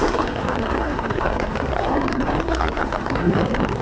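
Light rain pattering close by: a dense, irregular crackle of small ticks over a low street hum.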